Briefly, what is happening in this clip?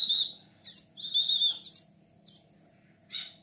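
Juvenile plain prinia (ciblek sawah) calling: short, sharp, high chirps that slide downward, repeated irregularly.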